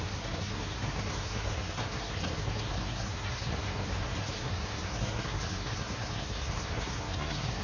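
Steady rain falling: an even hiss with scattered single drops ticking sharply through it.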